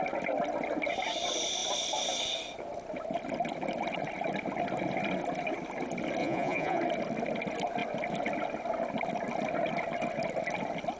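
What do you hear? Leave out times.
Scuba diver's regulator breathing underwater.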